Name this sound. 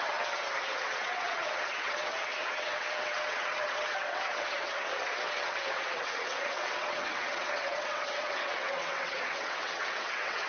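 audience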